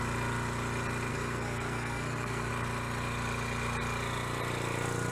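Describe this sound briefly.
Winco 3600 RPM industrial generator's Briggs & Stratton engine running loud and steady at its governed speed, its tone shifting a few times.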